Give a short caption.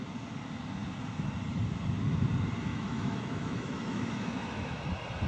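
Bombardier CRJ regional jet's two rear-mounted GE CF34 turbofans running at low taxi power as the jet rolls closer.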